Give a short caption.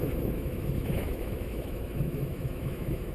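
Wind buffeting the microphone over a small fishing boat's motor running steadily, with water rushing along the hull.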